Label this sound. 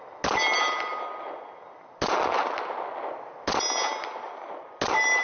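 pistol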